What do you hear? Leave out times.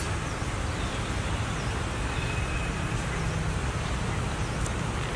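Steady outdoor background noise with a low rumble, and a few faint, brief high bird chirps.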